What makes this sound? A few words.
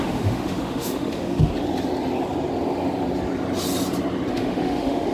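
air conditioner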